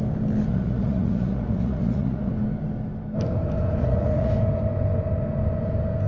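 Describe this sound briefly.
Electric tram running along its track, heard from inside the car: a steady rumble of the ride under the whine of the traction motors.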